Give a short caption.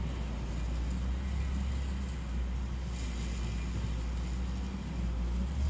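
Volvo L70F wheel loader's diesel engine running as it works, its note rising and falling with the load and revs.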